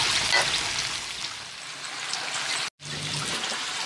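Long beans sizzling in a metal wok over a wood fire, a steady hiss, with one sharp clink of the metal spatula against the wok about half a second in.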